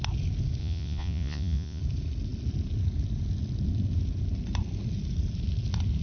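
Barramundi fillets sizzling gently in butter in a small pan over a low campfire, with a metal spoon working in the pan. A few sharp clicks stand out over the steady sizzle.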